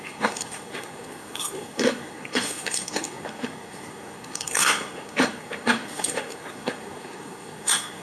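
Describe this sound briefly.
Fingers picking through a bowl of crisp caramel-coated popcorn: irregular dry crackles and crunchy rustles.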